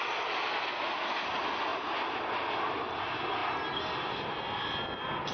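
F-16 fighter jets in flight: loud, steady jet engine noise.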